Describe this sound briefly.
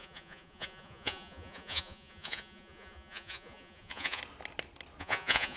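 Spanners clicking and clinking on small nuts and the rocker gear as an oil tray is unbolted from an old engine's cylinder head: scattered light metallic clicks.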